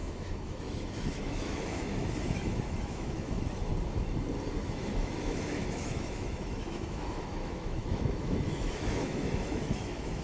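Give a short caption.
Freight wagons of a pulp train rolling past close by: a steady rumble of steel wheels on rail.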